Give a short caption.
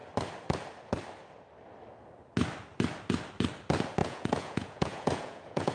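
A 500-gram consumer firework cake firing.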